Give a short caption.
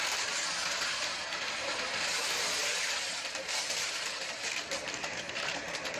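Shark Navigator upright vacuum running, sucking confetti and glitter off carpet.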